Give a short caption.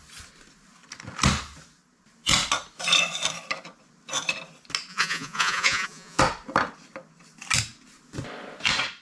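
Rapid, irregular clicks and knocks of hard 3D-printed plastic parts being handled, fitted together and set down on a wooden floor.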